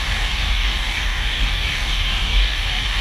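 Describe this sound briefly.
Steady wind rushing over the microphone of a camera on a motorcycle riding at highway speed, with a deep low rumble of buffeting underneath.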